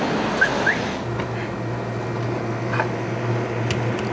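Road traffic noise from passing cars for about a second, with two short rising chirps. It then gives way abruptly to a steady low hum.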